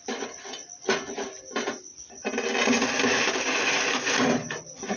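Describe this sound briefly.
Knife sawing through crisp toasted bread slices on a metal tray: crunching, scraping strokes in several bursts.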